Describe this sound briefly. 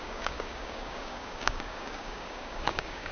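Footsteps on a trail, with scattered clicks of steps and rustle, over a steady rush of running water from a stream.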